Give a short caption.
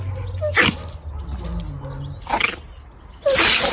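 A kitten guarding its food, hissing and growling in short bursts.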